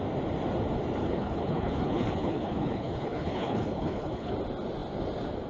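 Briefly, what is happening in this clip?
Sea surf washing and foaming over a rock ledge: a steady rushing wash that swells and eases slowly.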